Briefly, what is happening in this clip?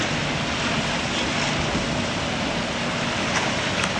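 Steady wind rushing on the microphone over the wash of water and waves, with a low, steady hum of a boat engine underneath.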